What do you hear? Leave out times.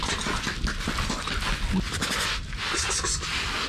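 A one-month-old tiger cub's paws padding and rustling on grass right by the microphone: irregular soft taps and brushing sounds.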